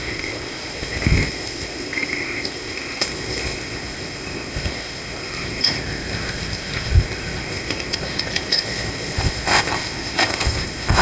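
Scattered light clicks and clinks, like utensils or dishes being handled, the sharpest about five and a half seconds in and a run of them near the end, over a faint background with a soft high chirp repeating about twice a second near the start.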